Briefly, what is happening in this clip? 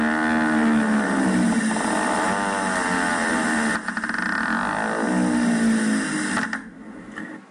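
EMG loudspeaker sound of a myotonic discharge.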